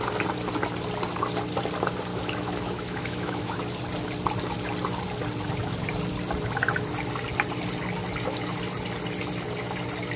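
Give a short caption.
Water from a small rock waterfall pouring and splashing steadily into a koi pond, with a steady low hum underneath.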